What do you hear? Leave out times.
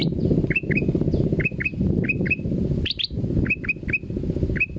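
Male black-crested bulbul (kutilang emas) calling: short, sharp downslurred chirps in quick runs of two to four, some pitched higher, repeated throughout over a steady low rumble. The title takes these calls for the bird's frightened voice.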